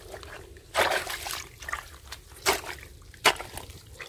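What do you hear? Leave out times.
Steel spade cutting into and scooping waterlogged mud, with repeated wet slaps, sloshing and water dripping and trickling off the blade.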